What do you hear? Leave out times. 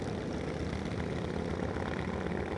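Motorcycle running steadily while riding, its engine note under a continuous rush of road noise, with a few brief swells.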